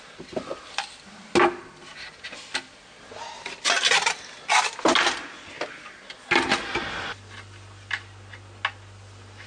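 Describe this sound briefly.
Small wooden parts and hardware handled on a workbench.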